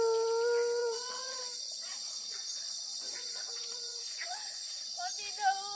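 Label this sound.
child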